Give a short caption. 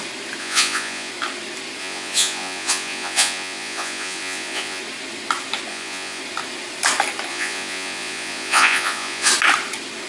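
Irregular small plastic clicks and taps as plastic Easter eggs are handled and snapped open.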